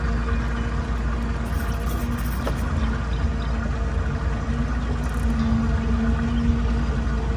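Boat motor humming steadily over a low rumble, its pitched whine swelling and fading slightly.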